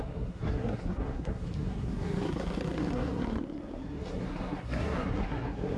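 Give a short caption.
Kawasaki KX450 four-stroke single-cylinder motocross engine under hard riding, its pitch rising and falling over and over as it revs through the gears, heard close up from a helmet camera.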